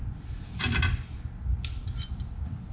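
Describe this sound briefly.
Hand tool tightening the nut on a mower's battery terminal: a few short metallic clicks and rattles.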